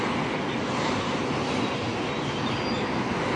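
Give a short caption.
Steady rush of sandstorm wind over the microphone, an even noise that holds without break.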